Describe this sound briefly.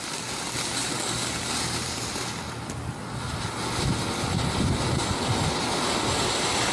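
Ground fountain firework spraying sparks with a dense crackling hiss.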